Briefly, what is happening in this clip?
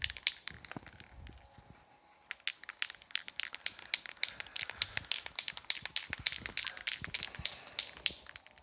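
An aerosol spray-paint can being shaken.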